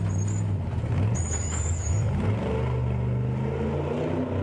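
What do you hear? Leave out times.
Off-road Trophy Truck V8 race engines revving hard as the trucks pass, the pitch rising and falling with throttle and gear changes.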